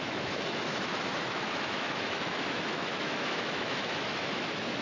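Ocean surf breaking and washing over a rock shelf: a steady rush of water.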